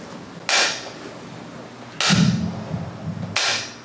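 Three sharp wooden clacks of a jukbi (Buddhist bamboo clapper), evenly spaced about a second and a half apart, each with a short ring in the hall: the signal that opens a moment of silent prayer.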